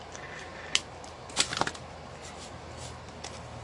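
Light plastic clicks and taps as an alcohol marker is capped and craft tools are handled: one sharp click about a second in, then a quick rattle of clicks half a second later, with a few fainter taps after.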